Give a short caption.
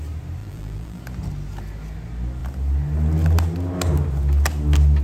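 A motor vehicle's engine running close by.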